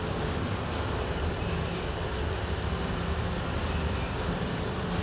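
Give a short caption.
Vintage Märklin O-gauge tinplate toy train running on tinplate track, a steady rolling rattle and hum.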